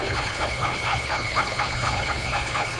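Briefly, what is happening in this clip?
Battery-powered toy train running on its track.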